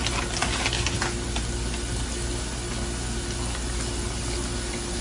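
Breaded whiting fillet frying in hot oil in a pan: a steady sizzle with crackles and pops, busiest in the first second or so and settling after that.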